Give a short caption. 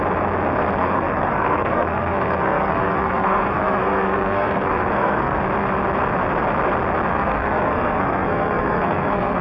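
DJI Phantom quadcopter's motors and propellers droning steadily in flight, heard through the microphone of a camera mounted on the drone.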